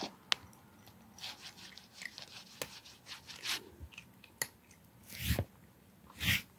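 Kitten eating dry cat food, faint irregular crunches and clicks as it chews the kibble, with two louder short puffs of noise about a second apart near the end.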